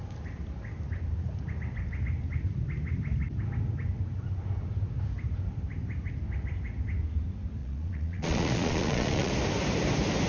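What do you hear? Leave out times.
Birds chirping in short, rapid high trills, several times over a low rumble.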